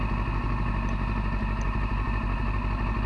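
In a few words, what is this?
motorcycle engine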